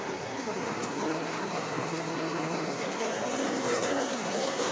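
City transit bus heard from inside the passenger cabin: a steady engine drone and cabin rumble with a low hum, growing slightly louder.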